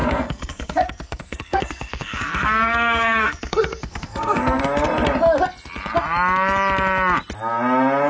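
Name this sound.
cow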